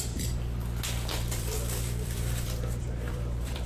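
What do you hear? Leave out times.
A sealed cardboard trading-card box being slit and pulled open with a blade.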